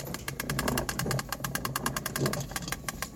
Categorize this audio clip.
Sound effects > Other mechanisms, engines, machines